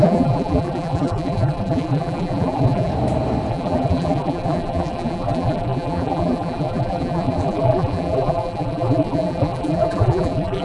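Running noise inside the passenger car of an Odakyu Romancecar limited express travelling at speed: a steady rumble of wheels on rail with a steady humming tone over it and a few faint clicks.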